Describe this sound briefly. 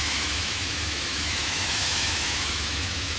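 Compressed-air paint spray gun hissing steadily as it lays a light blend coat of silver base coat.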